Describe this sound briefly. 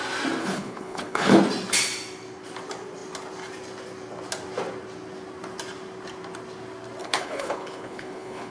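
Screwdriver work on a sealing machine's metal upper mold assembly: scattered small clicks and clinks of the tool and screws against metal parts as the screws are driven in.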